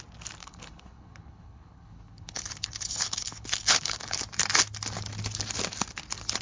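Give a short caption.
Plastic trading-card pack wrapper being crinkled and torn open by hand, in two bouts of rustling.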